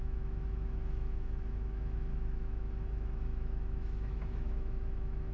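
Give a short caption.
Ride inside a double-decker bus: a steady low engine and road rumble with a constant droning hum, and a few faint knocks and rattles.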